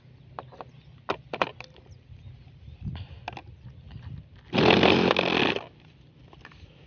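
Handheld electric starter whirring for about a second as it spins over a small OS 15LA two-stroke glow engine on a model plane, then cutting off. The engine does not catch. Before that come a few sharp clicks of handling.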